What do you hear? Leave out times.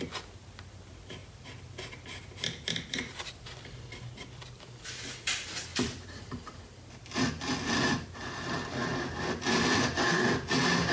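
Handsaw cutting through a small wooden block in steady back-and-forth strokes, in three runs with short pauses between them.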